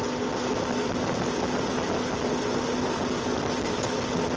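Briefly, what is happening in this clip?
Oil rig floor machinery running loudly and steadily.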